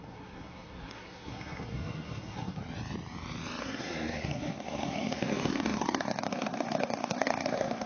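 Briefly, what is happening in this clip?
Single-cylinder two-stroke DLE-55 gas engine turning a 22x8 propeller on a 30% scale Yak 54 model airplane in flight.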